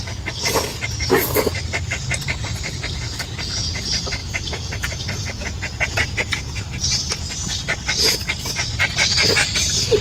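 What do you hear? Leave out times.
A dog panting faintly in quick, even breaths, with a few soft clicks and taps.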